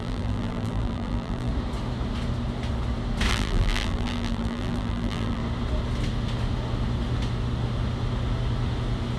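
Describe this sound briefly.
Inside an ADL Enviro500 MMC double-decker bus with a Cummins L9 Euro 6 straight-six diesel, running steadily at speed: a continuous engine and road drone with low steady tones.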